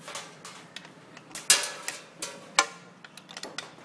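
Small metal screws and parts clicking and scraping against a metal machine panel as they are handled and fitted by hand: irregular ticks with a few short scrapes, two sharper clicks the loudest.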